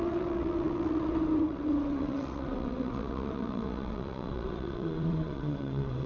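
Tram's electric traction motors whining and falling steadily in pitch as the tram slows down, heard from inside the car over a low rumble of the running gear.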